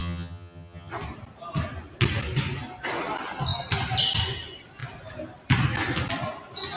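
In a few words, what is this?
basketball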